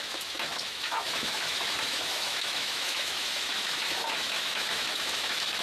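Rain falling on a metal roof: a steady patter with scattered louder drops ticking through it.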